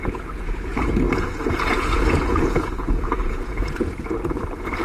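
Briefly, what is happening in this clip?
Water rushing and splashing along the hull of a Hobie Cat catamaran sailing upwind through choppy seas.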